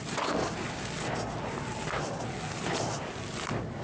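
Handfuls of dry, gritty red dirt being lifted and poured back into a plastic tub: a steady sifting rustle with a louder rush about half a second in, and two sharp clicks, one about halfway through and one near the end.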